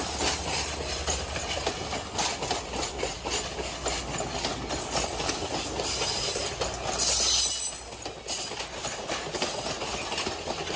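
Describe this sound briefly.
Passenger coaches rolling past on the rails, their wheels clicking steadily over the rail joints, the sound fading as the train draws away.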